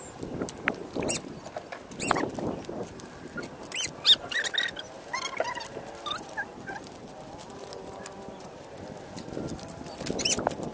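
Pebbles and shells clicking and clacking against each other as someone picks through a stony shore by hand, in scattered sharp knocks a few seconds apart.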